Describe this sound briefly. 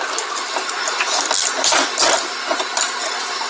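Hand ratchet running the ring gear bolts into a differential carrier, heard as bursts of rapid clicking with pauses between bolts.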